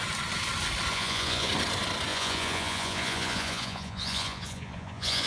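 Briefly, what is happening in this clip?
Electric drive of an International Scout II RC truck whining steadily as it drives through muddy puddles and over gravel, with water splashing and tyres on loose stones.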